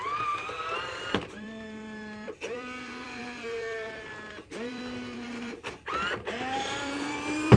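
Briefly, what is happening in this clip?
Robosapien V2 toy robot's geared electric motors whining in short stop-start runs, the pitch rising and falling as its arms, waist and legs move, with clicks from the plastic gears and joints.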